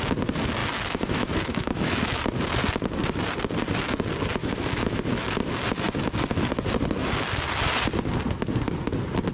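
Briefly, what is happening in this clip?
Aerial fireworks display in a rapid, continuous barrage.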